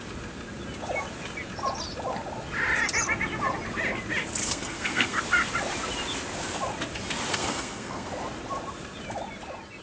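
Lesser prairie chickens calling on a lek: a busy chorus of short clucks, cackles and gobbling notes from displaying males, with a quick run of rapid notes about three seconds in. Two brief rushing hisses come near the middle.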